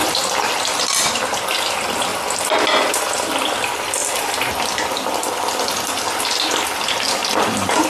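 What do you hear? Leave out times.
Paneer-and-potato koftas deep-frying in hot oil: a steady sizzle and crackle with scattered sharper pops.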